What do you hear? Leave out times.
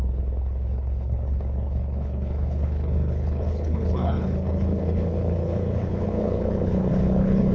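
Earthquake Sound Tremor X124 12-inch subwoofer playing a test-tone sweep in free air. A deep bass tone climbs slowly from about 20 Hz toward 40 Hz, with a buzzy layer of overtones rising along with it. It grows louder.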